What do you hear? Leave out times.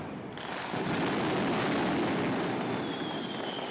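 Mascletà firecrackers (masclets) going off in a dense, continuous barrage of loud bangs and crackles.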